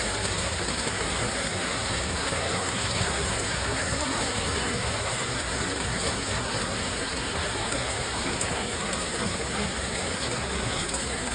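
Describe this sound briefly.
Torrential rain pouring down on a flooded road and paving, a steady hiss.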